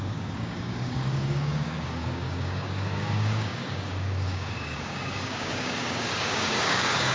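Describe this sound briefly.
Cars passing along the street.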